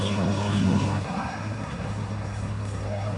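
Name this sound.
engine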